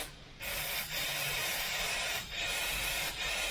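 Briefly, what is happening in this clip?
Mr Hobby gravity-feed airbrush spraying candy green paint, its air hissing on and off in short stretches as the trigger is worked for light passes.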